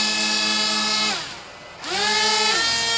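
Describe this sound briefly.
Small electric fan motors of a toy hovercraft whining.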